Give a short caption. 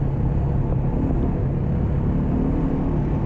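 Beta RS 500 dual-sport motorcycle's single-cylinder four-stroke engine running steadily under way, its note wavering only slightly.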